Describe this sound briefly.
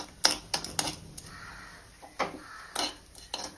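Metal spoon clinking and scraping against an aluminium kadai as cashew nuts are stirred and roasted in ghee, with a faint sizzle. The clinks come in two runs of quick strokes.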